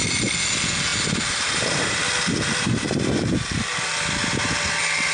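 Angle grinder running faintly with a steady whine, grinding old weld and rust off a steel gate handle back to bare metal.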